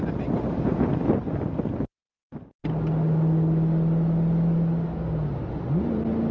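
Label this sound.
car engine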